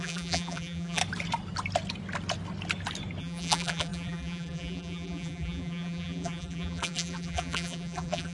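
Small irregular splashes and slaps of water as a puppy paws and dabs at the water in a stone pot, over a steady low hum.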